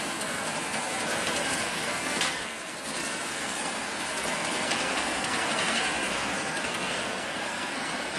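Four British Rail Class 50 diesel locomotives running coupled together along the track as they draw away, a steady mix of engine and rail noise with some clickety-clack of wheels over rail joints.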